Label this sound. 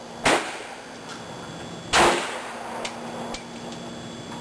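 gunshot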